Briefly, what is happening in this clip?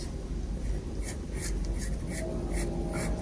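Pencil sketching on watercolour paper.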